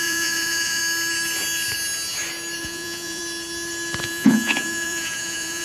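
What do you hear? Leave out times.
Small electric motor of a modified Miele W1 toy washing machine humming steadily as it runs a wash.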